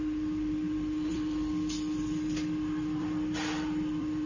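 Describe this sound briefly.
Steady electrical hum in a metal workshop.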